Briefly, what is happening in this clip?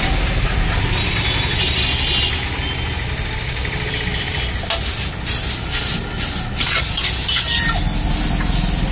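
Veg chow mein stir-frying in a wok: a steady sizzle with many sharp clanks and scrapes as a metal spatula and tongs toss the noodles against the wok.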